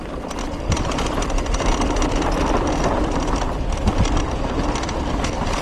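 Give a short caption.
Mountain bike rolling fast over a dirt trail.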